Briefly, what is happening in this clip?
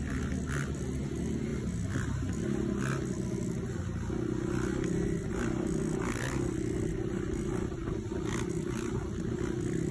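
Motorcycle and quad ATV engines running steadily under throttle at riding speed, heard from a vehicle riding alongside, with occasional short clicks and clatter.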